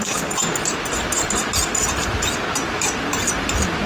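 A few faint, scattered clicks and taps as chopped onion, tomato and green chilli are tipped out of a small steel bowl onto boiled potato in a plastic plate.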